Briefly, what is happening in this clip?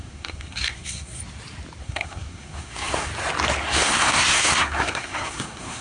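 A few light clicks and knocks.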